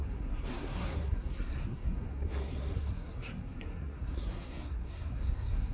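Wind rumbling on a handheld camera's microphone, with a few short bursts of rustling and rubbing from handling the camera.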